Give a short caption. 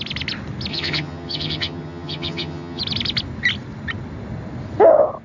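Young chickens peeping.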